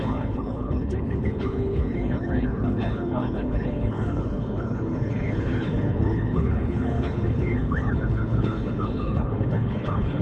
Acura on 5
This is a spliced recording of my trip down highway 5. My friend and I encounter a man and his child in a silver Acura sedan.
Kern County, California, United States of America